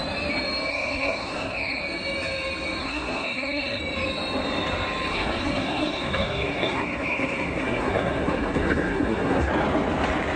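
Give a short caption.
Freight train hauled by a Class 66 diesel rolling past.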